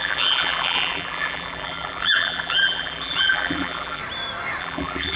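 Scarlet macaws calling: a string of short, harsh squawks, unevenly spaced, over a steady high-pitched background drone, with a sharp click near the end.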